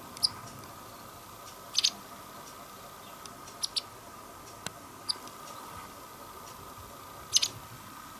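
White wagtail giving short, high chirping calls, singly and in quick pairs, about six times, over a faint steady hum; a single sharp click about four and a half seconds in.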